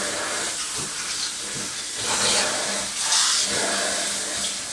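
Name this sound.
faucet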